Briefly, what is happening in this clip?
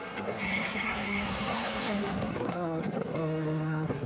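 Rally cars passing one after another at full racing speed, engines revving hard, their pitch climbing and dropping with throttle and gear changes.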